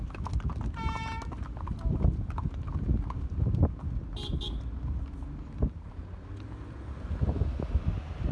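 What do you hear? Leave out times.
Car driving on a rough road, with a steady low rumble and scattered knocks and rattles.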